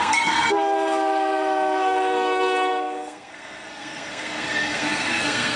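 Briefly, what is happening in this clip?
Freight locomotive's multi-chime air horn sounding for a grade crossing.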